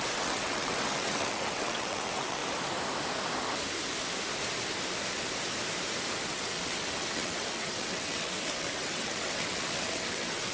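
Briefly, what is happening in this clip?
Small waterfall spilling over a rock ledge into a creek pool: a steady, even rush of falling water.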